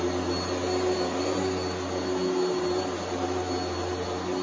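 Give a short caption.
Airway Sanitizor Mark V canister vacuum running with its power nozzle being worked over carpet: a steady motor drone with a thin high whine, its pitch dipping and recovering slightly now and then.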